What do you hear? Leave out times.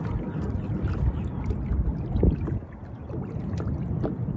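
Uneven low rumble of wind on the microphone and water around a boat hull on open water, with scattered small clicks and knocks.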